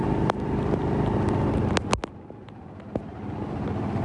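Small Honda motorcycle engine running while riding, a steady low note that drops off for about a second midway and then builds again, with a few sharp clicks.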